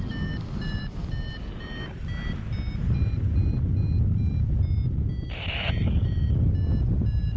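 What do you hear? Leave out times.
Paragliding variometer beeping in a steady run of short tones whose pitch steps up and down, the sign of the glider climbing in lift. Wind buffets the microphone underneath.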